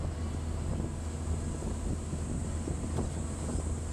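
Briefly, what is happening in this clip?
Interior noise of a moving vehicle: a steady low drone of engine and road noise.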